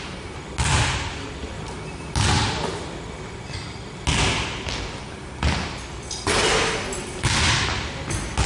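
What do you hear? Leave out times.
Basketball bouncing on a hardwood gym floor.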